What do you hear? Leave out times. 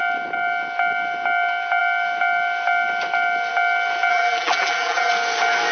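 Japanese level-crossing alarm bell ringing over and over without a break.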